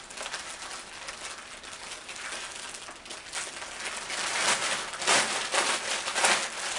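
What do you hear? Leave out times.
Thin clear plastic bag crinkling and rustling as folded trousers are handled and pulled out of it.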